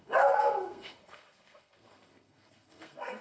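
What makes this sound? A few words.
dog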